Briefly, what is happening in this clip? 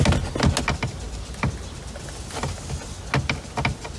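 Work on a car's dashboard climate control unit as its screws are removed and it is freed.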